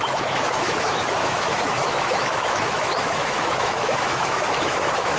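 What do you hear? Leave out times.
Steady, even rush of water flowing in a shallow irrigation ditch.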